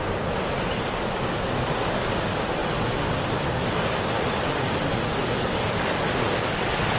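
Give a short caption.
Ocean surf.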